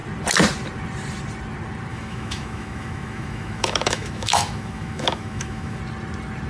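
Clear slime pressed and poked with fingers, giving sharp popping clicks: one loud pop about half a second in, a quick run of small clicks about three and a half seconds in followed by another loud pop, then a fainter one.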